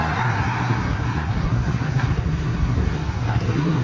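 Street traffic noise, carried by a steady low motor-vehicle engine hum.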